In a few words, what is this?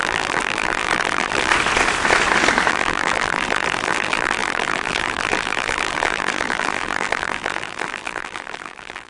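applause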